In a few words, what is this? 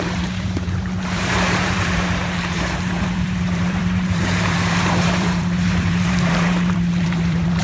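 waves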